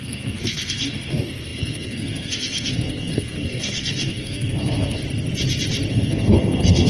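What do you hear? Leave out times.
Night insects calling.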